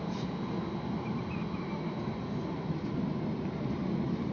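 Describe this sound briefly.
Tram running along the track, heard from the driver's cab: a steady rumble of wheels on rails.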